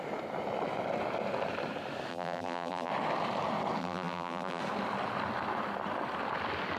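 A Porsche Cayenne SUV driving fast over a loose dirt-and-gravel track: a steady crunching hiss of tyres on gravel with many small crackles of flung stones, a little louder from about half a second in.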